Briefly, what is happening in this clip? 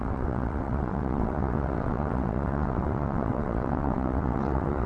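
Steady low rushing noise on a body-worn camera's microphone, with a few faint clicks.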